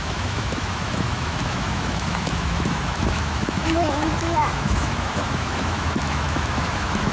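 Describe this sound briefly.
Small rubber rain boots stepping on wet asphalt over a steady low outdoor hum.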